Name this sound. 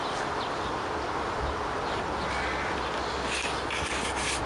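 bird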